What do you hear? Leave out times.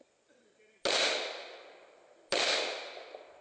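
Shotgun shots in irregular strings, about fifteen loud sharp reports each trailing off in an echo, with two fainter pops after the first.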